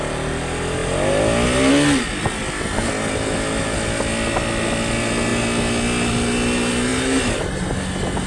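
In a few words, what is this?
motorcycle engine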